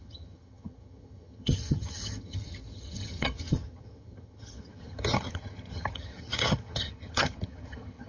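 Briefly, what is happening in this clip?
A knife carving a whole roast duck on a ceramic plate: irregular sharp clicks and knocks as the blade cuts through the crisp skin and bone and taps the plate.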